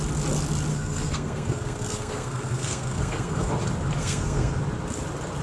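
A boat's engine idling steadily in neutral under wind and water noise, with short irregular rushes of noise.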